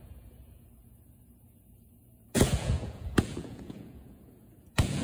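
Firework shells from a display's mortar racks going off in three sharp booms, the second under a second after the first and the third near the end, each trailing a fading rumble. The opening moments hold only the dying rumble of an earlier shot.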